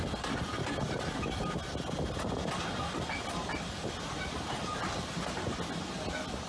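A railway carriage running along the line, heard from its open window: a steady rumble of the wheels on the rails with many short, irregular clicks and knocks from the wheels over the track.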